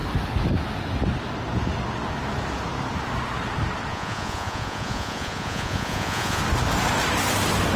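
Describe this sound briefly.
Scania lorries on a wet road: one pulls away.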